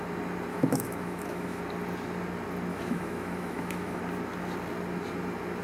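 A steady mechanical hum, like indoor room tone from ventilation, holding one low tone with a slight pulse. A few faint light clicks and taps sound over it, one about half a second in.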